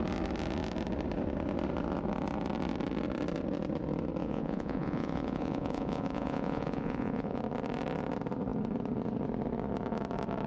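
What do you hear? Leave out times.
Atlas IIAS rocket climbing after liftoff: the steady, loud, deep roar of its main engines and strap-on solid rocket boosters.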